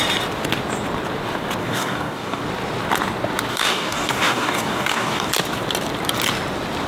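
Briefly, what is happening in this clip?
Firewood being split into kindling with a knife driven by a wooden baton: scattered sharp knocks and cracks of wood.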